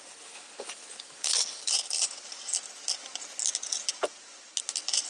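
Small metal chain on a Tensa Zangetsu replica sword's hilt jingling and clinking irregularly as the sword is moved, with the loudest clink a little under one and a half seconds in.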